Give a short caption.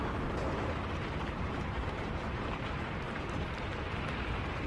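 Rain falling steadily, an even hiss with no let-up.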